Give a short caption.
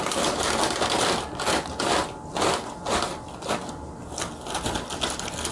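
Crinkling of a plastic snack bag and dry crackers clattering out of it onto a plate.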